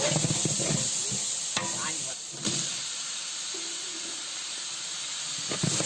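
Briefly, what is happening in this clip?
Masala in a large metal cooking pot over a wood fire hissing and sizzling as water is poured in, with a long ladle stirring.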